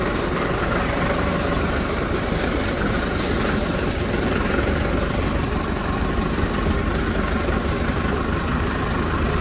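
Massey Ferguson 385 tractor's four-cylinder diesel engine running steadily as the tractor drives along, heard up close from the driver's seat.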